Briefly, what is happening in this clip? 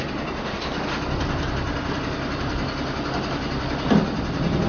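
Tow truck's engine running steadily as its crane boom lifts an overturned power tiller on a strap.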